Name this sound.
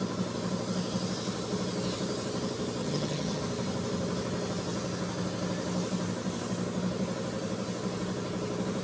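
air compressor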